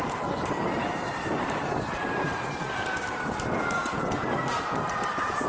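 An emergency vehicle siren holding a long tone that slides slowly down in pitch, over street noise.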